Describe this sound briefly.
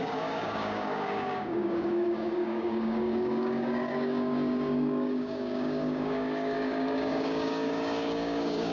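Race truck's engine pulling hard around the banked oval.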